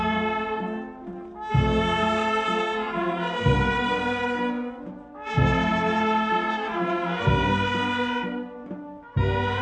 Dingli, Malta - passion play, procession, marching band
Dingli, Malta, marching band playing during a passion play procession.
(SD702, AT BP4025)
Il-Kbira, Ħad-Dingli, Malta, 8 April